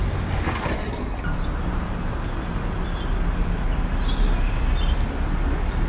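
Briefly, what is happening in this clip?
City street ambience at a pedestrian crossing: a steady low traffic rumble.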